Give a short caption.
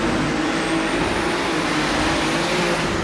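Pulling tractor engine at full throttle, dragging a weight-transfer sled down the track.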